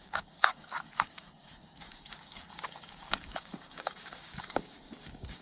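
Metal spoon clinking against an enamel bowl while beating raw eggs into chopped greens: light, irregular clicks, several in quick succession about half a second in and more spaced out later.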